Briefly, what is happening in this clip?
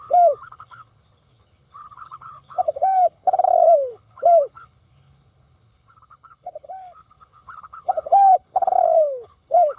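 A spotted dove and a zebra dove calling together.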